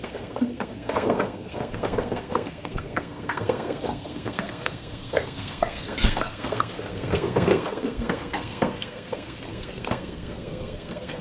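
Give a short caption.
Food sizzling as it cooks, with frequent clinks and scrapes of metal utensils handling it.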